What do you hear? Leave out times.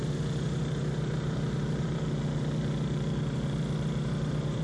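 Steady loud drone of two Honda EU2000i inverter generators running in parallel, carrying a 2-ton central air conditioner, with a steady electrical hum from the General Electric transformer they feed. The sound grows a little louder about as it begins.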